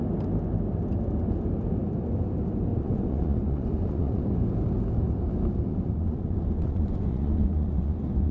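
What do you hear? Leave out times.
Loud, steady rumble of an Airbus A320neo cabin during landing, heard from a window seat over the wing.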